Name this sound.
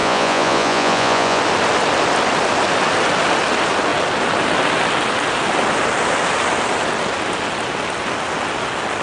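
sprinkler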